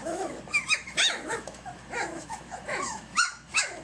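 A litter of three-week-old Doberman puppies play-fighting, with many short high-pitched yelps and squeals mixed with small puppy growls. The sharpest yelps come about a second in and twice near the end.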